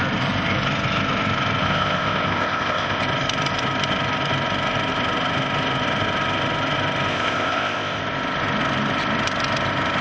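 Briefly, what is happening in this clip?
Cinemeccanica CX21H 35mm cinema projector running with film laced through it.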